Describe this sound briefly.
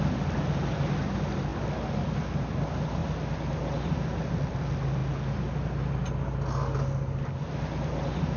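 Sportfishing boat engine running with a steady low drone under a broad, even hiss.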